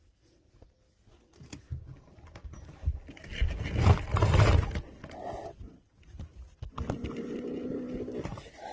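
Frightened feral kitten growling: a loud burst of hissing and scuffling about three and a half seconds in, then a steady low growl held through the last couple of seconds.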